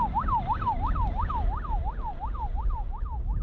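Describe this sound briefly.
Ambulance siren on a fast yelp.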